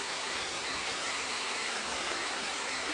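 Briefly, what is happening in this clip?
Fountain jets spraying and splashing down over a glass dome into the basin: a steady rush of falling water that grows gradually louder as it comes closer.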